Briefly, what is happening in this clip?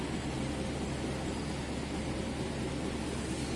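1999 Yamada Dobby A-30H 30-ton high-speed stamping press running continuously at about 266 strokes a minute: a steady mechanical din with a low hum.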